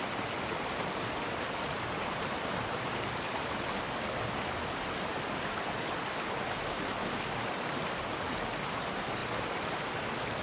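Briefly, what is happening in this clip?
Shallow stream rushing steadily over rocks and small rapids.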